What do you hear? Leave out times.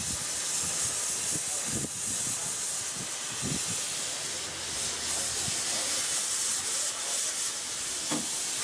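Steam hissing from the cylinder drain cocks of Talyllyn Railway No. 6 'Douglas', an Andrew Barclay 0-4-0 well tank steam locomotive, as it moves slowly along the platform.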